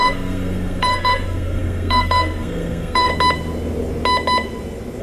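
Emerson CKS1702 clock radio's alarm beeping: quick bursts of short high beeps, repeating about once a second, cutting off suddenly near the end.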